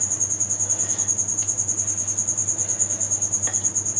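A cricket trilling steadily, a high-pitched chirp pulsing rapidly without a break.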